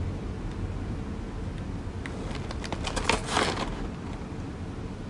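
Paper wrapping of a small flower bouquet crinkling as it is handled, with a short burst of rustling about three and a half seconds in.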